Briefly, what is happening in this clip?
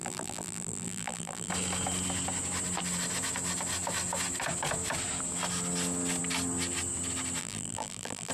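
Soft-bristled detailing brush scrubbing over grimy engine parts and hoses, in short irregular scratchy strokes with small clicks and taps, over a steady high-pitched whine.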